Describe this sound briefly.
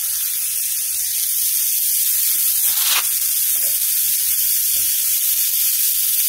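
Balls of ground beef sizzling on a hot Blackstone flat-top griddle, a steady hiss.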